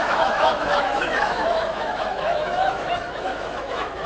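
Theatre audience laughing at a joke, the crowd laughter fading away gradually with a few individual laughs lingering.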